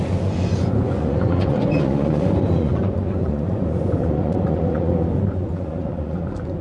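Heavy goods lorry's diesel engine running steadily under load, a low drone as the truck pulls up a steep hill. It swells a little about two seconds in, then eases off slightly.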